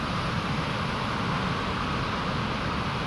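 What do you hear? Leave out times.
Floodwater rushing through the gates of a river barrage: a steady, unbroken rush of churning white water.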